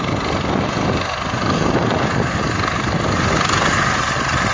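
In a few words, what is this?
helicopter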